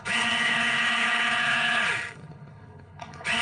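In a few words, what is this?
gear motor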